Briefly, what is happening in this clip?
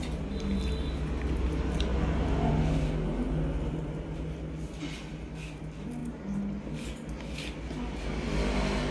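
Close-miked chewing of soft cream cake: soft wet mouth sounds with scattered small clicks and lip smacks, over a low steady hum.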